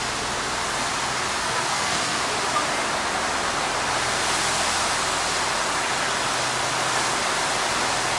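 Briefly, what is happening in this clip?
Steady rushing hiss of a high-pressure water jet gushing up from a burst water main through the road surface.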